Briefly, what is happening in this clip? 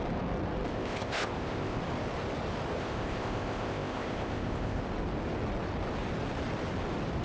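A loud, dense roar of noise with no clear tune or pitch and a few sharp clicks.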